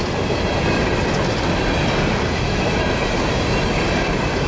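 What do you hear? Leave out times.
A train of empty CSX coal hopper cars rolling steadily past, its steel wheels clattering over the rail joints.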